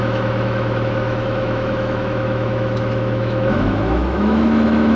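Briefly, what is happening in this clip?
Hyundai excavator's diesel engine running steadily as the machine tracks up a hill, heard from inside the cab.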